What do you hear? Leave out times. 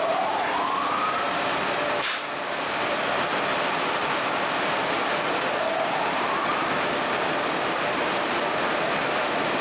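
TEPO-AUTO tunnel car wash machine running: steady hiss of water spray and spinning brushes.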